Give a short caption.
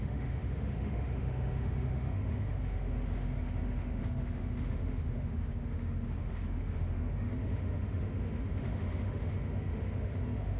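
Volvo D9B 9.3-litre diesel engine of a Volvo B9TL double-decker bus, with ZF Ecolife six-speed automatic gearbox, heard from the upper deck while the bus drives, a steady loud drone whose note shifts several times.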